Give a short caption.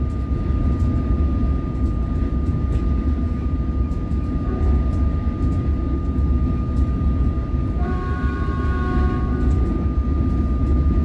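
Alstom Comeng electric suburban train running, heard inside the passenger carriage.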